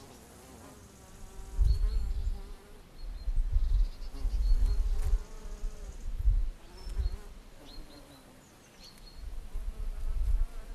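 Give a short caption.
Bees buzzing as they fly about close by, in several spells, the hum rising and falling in pitch as they pass. Low rumbles come and go underneath.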